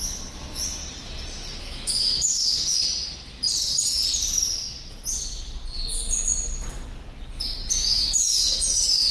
Tikamgarh, Madhya Pradesh, Inde - Birds ballet
Inside the King's cenotaph, one can hear a ballet of birds coming in and out.
Uttar Pradesh, India